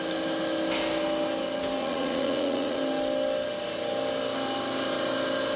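Makino A51 horizontal machining center running, its pumps and motors giving a steady hum with several level tones. A brief hiss comes about a second in.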